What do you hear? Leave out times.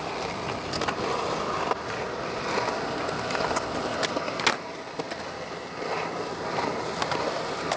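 Skateboard wheels rolling steadily over smooth concrete bowls, broken by several sharp clacks of the board striking the concrete.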